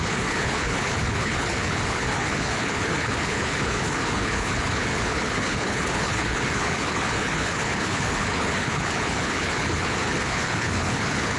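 Steady rush of the Samalá river in flood, its swollen, muddy water running fast, with rain falling. The river is still rising and now covers its sandbanks.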